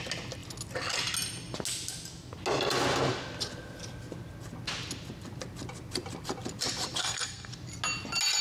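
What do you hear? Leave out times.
Rust-seized cast-iron cylinder head of a BMC A-Series 1275 engine being worked back and forth on its studs: scattered metallic clicks and knocks with a couple of short scraping grinds.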